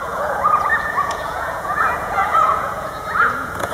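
Repeated short honking bird calls, about two a second.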